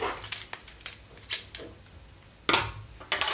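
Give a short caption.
Folding rule being folded up.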